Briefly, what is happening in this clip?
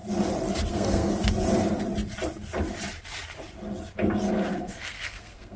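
Small metal lathe turning a stainless steel sleeve while emery paper is held against it to finish the surface: a soft rubbing over a wavering motor hum.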